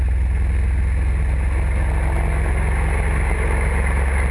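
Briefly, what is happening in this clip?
Go-kart engines idling steadily.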